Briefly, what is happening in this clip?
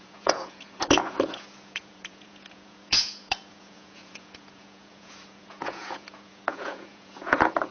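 Small metal objects clicking and clacking against a strong magnet as they snap onto it and are pulled off, in scattered bursts of sharp clicks and short clatters. A faint steady hum runs underneath.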